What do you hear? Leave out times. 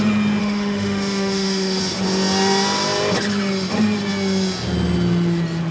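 Ferrari 488 GT Modificata's twin-turbo V8 race engine heard from the cockpit at speed.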